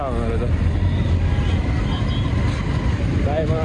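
Motorcycle riding in city traffic: a steady low rumble of engine and wind noise. A voice is heard briefly just after the start and again near the end.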